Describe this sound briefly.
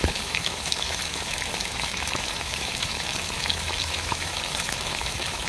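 Fish pieces deep-frying in a pan of hot oil: a steady sizzle with scattered sharp pops and crackles.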